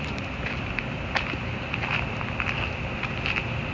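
Footsteps on a gravel lot: scattered light crunches over faint steady outdoor background noise with a thin, high-pitched hum.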